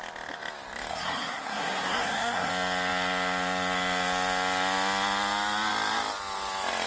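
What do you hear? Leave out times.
Small 50cc two-stroke mini dirt bike engine revving, its pitch rising and falling over and over in quick blips and longer pulls.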